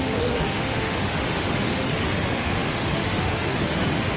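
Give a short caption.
Loud, steady rush of water pouring down the Thi Lo Su waterfall.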